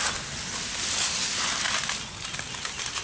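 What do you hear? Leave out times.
Hands scraping and pressing loose, dry soil, a soft rustling broken by a few small clicks of crumbling clods.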